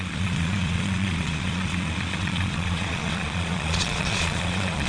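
A steady, low engine hum, like a small engine running at constant speed.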